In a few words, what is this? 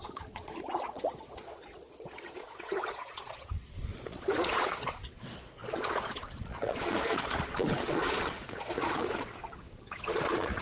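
wading footsteps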